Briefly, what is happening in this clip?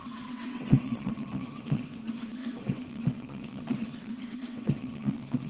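Live Tahitian drum ensemble of pahu and other skin drums playing a fast, driving dance rhythm.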